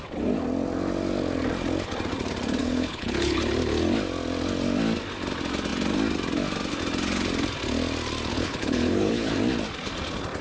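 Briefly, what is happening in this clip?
KTM 300 XC two-stroke enduro motorcycle engine revving up and down continuously as the bike is ridden over rough trail, with the clatter of the bike over roots and rocks.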